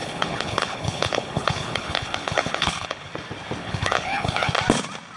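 Fireworks display going off in a rapid, irregular string of crackling pops and reports, with two louder bangs about two and a half and four and a half seconds in.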